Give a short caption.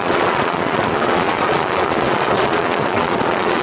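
Steady rush of wind on the microphone aboard a moving warship, mixed with the noise of engines and water.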